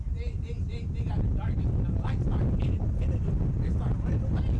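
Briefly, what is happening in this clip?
Wind buffeting the microphone.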